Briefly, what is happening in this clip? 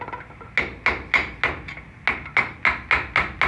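A hammer striking a flathead screwdriver wedged against a Ford Ranger front brake caliper, driving out the caliper's slide.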